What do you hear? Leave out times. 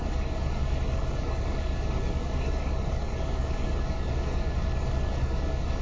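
Helicopter in cruising flight, heard from inside the cabin: a steady, loud drone of rotor and engine, heaviest in the low end, with a thin steady tone running through it.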